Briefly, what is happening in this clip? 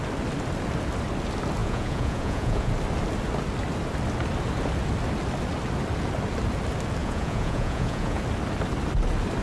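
Steady rain ambience.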